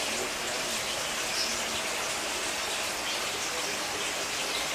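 Steady bubbling and trickling of water from aquarium air stones and filters.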